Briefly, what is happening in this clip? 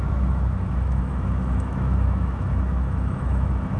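High-speed passenger boat under way, heard from inside the cabin: the engines and hull give a loud, steady low rumble with a faint steady hum above it.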